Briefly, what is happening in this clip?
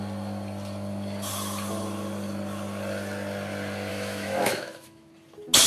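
Total TGT11236 1500 W, 100-bar electric pressure washer being tried out.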